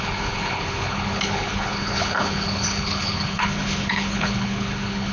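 A metal hand tool clinking on the bolts of a Yamaha Aerox 155's CVT crankcase cover as they are undone: about five sharp, irregular clicks, over a steady low hum.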